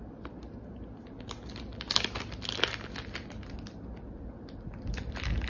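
Clear plastic zip-top sample bag of wax melts crinkling and rustling as it is handled and opened by hand, with scattered small crackles and clicks, busiest about one and a half to two and a half seconds in.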